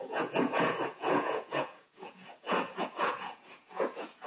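Brayer rolling printing ink out across a tile in repeated back-and-forth strokes, about two a second with a short pause near the middle, spreading the ink into an even layer.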